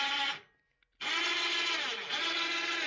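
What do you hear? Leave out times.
Electric winch motor, worked from a pendant remote, raising and lowering the saw head of a homemade band sawmill.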